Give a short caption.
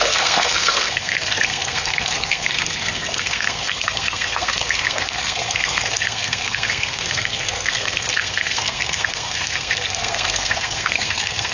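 Water trickling in thin streams off a ledge and splashing into a pond, a steady hiss.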